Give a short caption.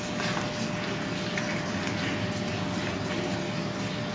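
Serval chewing and tearing at a chunk of raw lamb, with scattered short wet clicks and snaps from the bites over a steady low hum.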